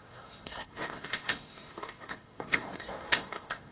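Irregular light clicks and taps of plastic and metal parts being handled, starting about half a second in, as a stand mixer's circuit board and wiring are fitted back against its motor.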